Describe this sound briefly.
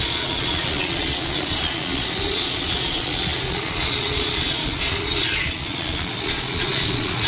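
Electric angle grinder with an abrasive disc grinding rust off a cast iron diesel engine block, its motor whining steadily and wavering as the disc is pressed against the metal.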